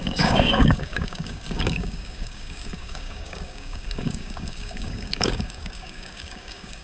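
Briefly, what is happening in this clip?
Underwater sound picked up by an action camera on a freediving spearfisher: muffled water movement and low rumbling, with scattered sharp clicks and crackles and a few louder surges.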